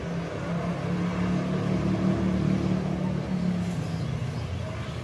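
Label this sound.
vehicle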